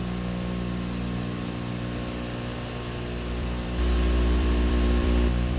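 Dead air on an old broadcast recording: a steady low electrical hum with hiss, the hum growing louder about three and a half seconds in.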